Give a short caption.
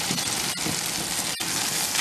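Seasoned chicken breasts frying in olive oil in a nonstick pan: a steady, crackling sizzle with a few sharp clicks.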